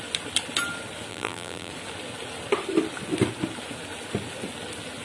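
Chopped onions and gram flour frying in oil in a kadhai, with a faint steady sizzle. There are a few light clicks in the first second as a spoon taps in more gram flour, and a few soft knocks around the middle.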